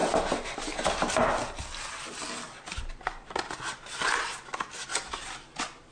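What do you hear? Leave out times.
Hands handling cardboard packaging: a box's inner tray lifted out, the box set down on a wooden table, and a small cardboard sleeve box slid open.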